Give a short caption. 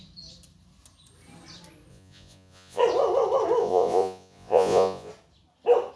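A dog barking.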